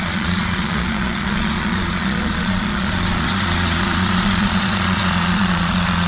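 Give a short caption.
Oliver 2255 pulling tractor's Caterpillar 3208 V8 diesel running hard under load while it drags a weight-transfer sled down the track, holding a steady pitch.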